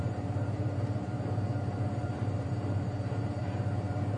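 A steady low electrical hum with a few fixed tones, unchanging throughout.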